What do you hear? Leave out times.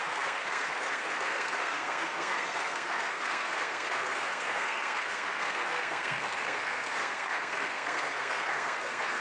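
Sustained applause from a roomful of people clapping, steady and unbroken for about half a minute.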